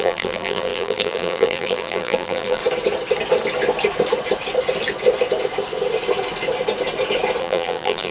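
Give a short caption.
A thin stream of tap water pours steadily into a small ceramic basin. It splashes and spatters irregularly as a cat's paw breaks the stream.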